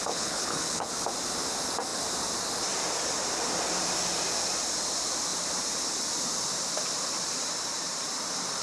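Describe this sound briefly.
Knife striking a cutting board as fruit is cut, in irregular sharp knocks, sometimes two or three close together, over a steady high-pitched hiss.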